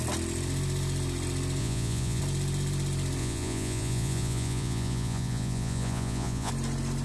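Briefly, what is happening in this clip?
Mini excavator's engine running steadily while it digs.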